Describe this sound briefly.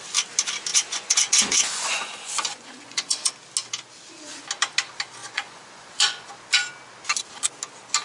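Scattered sharp metallic clicks and clinks from a spanner and the drive chain while the chain adjuster at the rear axle of a Honda Super Cub 110 is turned to set the chain slack.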